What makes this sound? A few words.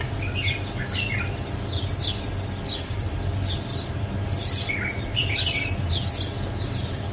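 birds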